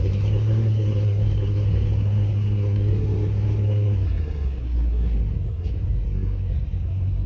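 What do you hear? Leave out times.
Ram Power Wagon's 6.4-litre HEMI V8 running under load, its revs rising and falling several times.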